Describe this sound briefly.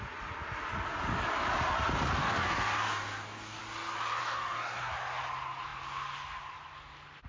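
A camouflaged prototype test car passing through a bend.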